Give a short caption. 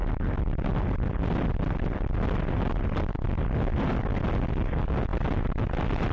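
Loud, steady wind rush on the microphone mixed with the engine and road noise of a motor scooter riding at highway speed.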